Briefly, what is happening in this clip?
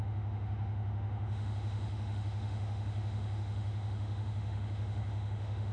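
British Rail Class 55 Deltic locomotive's Napier Deltic two-stroke opposed-piston diesel engines idling steadily just after start-up. The engine sound dips briefly.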